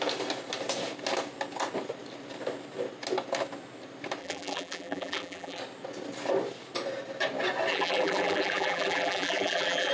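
Kitchen utensils clicking and tapping against a mixing bowl in irregular knocks, turning into denser scraping and stirring near the end as flour is mixed into pancake batter.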